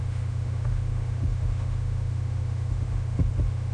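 A steady low hum, with a couple of faint clicks.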